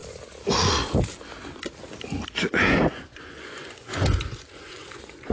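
Heavy, strained breathing close to the microphone from an angler fighting a heavy hooked fish: four loud gusts of breath, one every second and a half or so.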